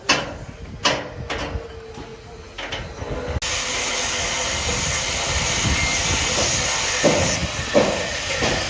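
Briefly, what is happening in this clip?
Construction-site work noise.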